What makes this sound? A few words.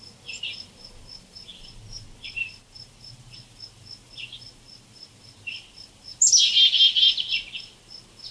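songbird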